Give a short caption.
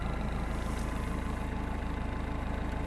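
GAZelle van's Cummins four-cylinder turbodiesel running steadily, an even low hum heard from inside the cab.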